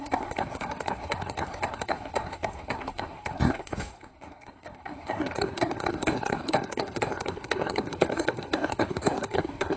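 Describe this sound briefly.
Ingeco 1 1/2 hp hit-and-miss stationary gas engine running unloaded.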